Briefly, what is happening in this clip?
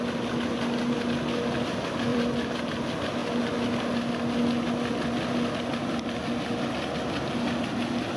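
Water flowing along a mill race.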